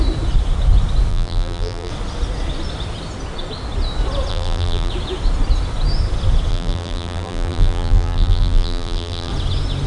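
Small birds chirping repeatedly in short, high calls over a steady, uneven low rumble of outdoor background noise.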